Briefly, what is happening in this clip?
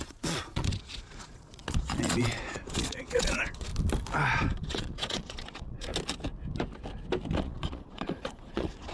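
Steel pry bar working against old asphalt shingles and gutter metal: scattered knocks and scrapes.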